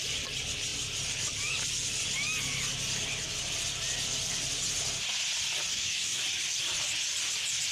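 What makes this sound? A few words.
budgerigar flock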